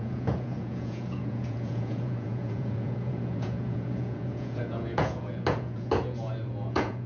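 A metal spoon clinking sharply against a drinking glass four times in the last few seconds, over a steady low hum.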